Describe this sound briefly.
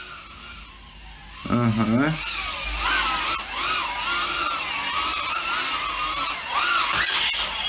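Mobula 8 micro FPV drone's brushless motors and propellers whining in flight, the pitch rising and falling with the throttle.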